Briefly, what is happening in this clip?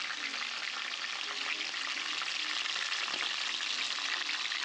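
A whole tilapia frying in hot oil in a pan: a steady, dense sizzle and crackle.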